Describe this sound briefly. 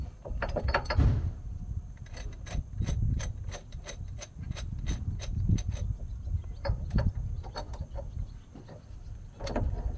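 Metal-on-metal clicks and clatter of a hydraulic press frame and cylinder being fitted and adjusted by hand around a ball joint, many small ticks with a few louder knocks, over a low handling rumble.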